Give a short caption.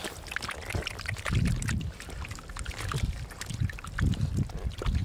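Bare hands squelching through thick wet mud and pushing it into a plastic basket: irregular small wet splats and clicks with soft low slaps.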